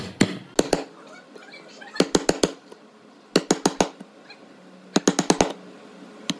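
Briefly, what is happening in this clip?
Chisel being struck to chop a mortise into a pine board: sharp knocks in quick bursts of three to six blows, with short pauses between bursts.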